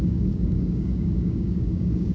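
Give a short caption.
Cabin noise of a Boeing 737-500 descending to land, heard from a window seat over the wing: a steady low rumble of its CFM56-3 turbofan engines and the airflow over the airframe, with a faint steady hum underneath.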